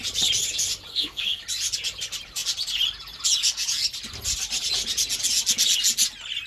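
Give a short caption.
A flock of budgerigars chattering and warbling without a break.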